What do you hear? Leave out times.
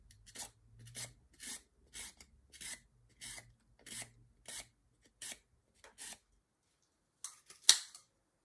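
A knife shaving bark off a green guelder rose (cramp bark) stem in repeated short scraping strokes.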